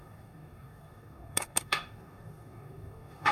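Clinks of a utensil against glass and ceramic baking dishes: a quick pair of sharp clinks about one and a half seconds in, then a longer, louder clatter near the end.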